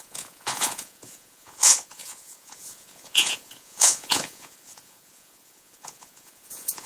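Paper being handled and set on a sliding paper trimmer, with a few sharp clicks and taps, then the trimmer's cutting head sliding down its track and slicing through patterned paper, a short rasping cut near the end.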